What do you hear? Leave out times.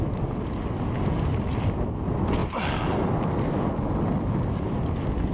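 Wind rushing over an action camera's microphone as a mountain bike rolls fast down a dirt singletrack, with steady low rumble from the tyres and frame.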